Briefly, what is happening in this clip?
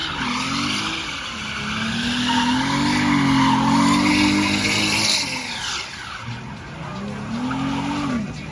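Dodge Charger doing donuts.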